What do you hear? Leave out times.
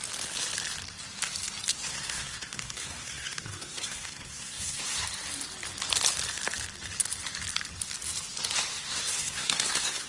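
Dry soap being crushed: a dense, continuous run of crunching and crackling as the soap breaks and crumbles.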